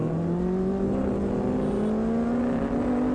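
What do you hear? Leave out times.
Benelli 600i's inline-four engine under way, heard from the bike itself, revving up and easing off again and again through the gears.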